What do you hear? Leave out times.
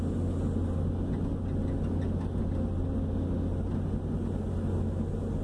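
Hydraulic excavator's diesel engine running steadily under working load, heard from inside the operator's cab, with the machine's tone shifting slightly as the boom and bucket are worked.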